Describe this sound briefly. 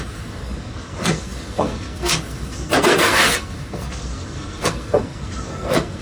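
Plastic body-filler spreader scraping and dabbing All-Metal filler along the welded seam of a steel quarter panel: a string of short strokes.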